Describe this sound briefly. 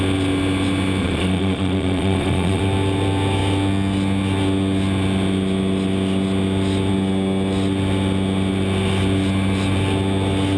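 Electric motor and propeller of a HobbyZone Super Cub RC model airplane in flight, heard close up from its underside: a steady buzzing whine that shifts slightly up and down in pitch a few times with throttle changes, over a hiss of rushing air.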